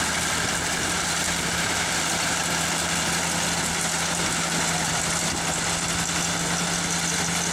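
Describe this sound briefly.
Vintage tractor engine pulling a tow-behind grain harvester while it harvests, the engine and the harvester's machinery running steadily.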